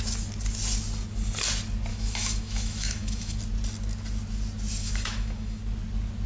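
A handful of brief rustles and clicks from handling a small tripod remote and its paper instruction leaflet, over a steady low hum.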